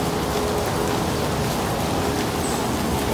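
Steady rain falling, heard as an even hiss.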